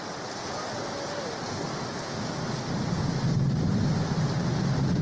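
Heavy rain falling with a steady hiss, and a low rolling rumble of thunder that builds about two and a half seconds in, swells twice and eases off near the end.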